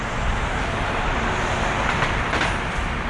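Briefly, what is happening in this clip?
Airbus A320-214's two CFM56-5B turbofan engines at takeoff thrust during the takeoff roll, heard from afar as a steady rumble.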